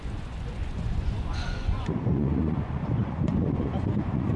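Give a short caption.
A football kicked hard from a free kick.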